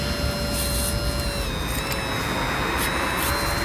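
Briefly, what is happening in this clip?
Hydraulic pump of a radio-controlled hydraulic excavator running with a steady whine.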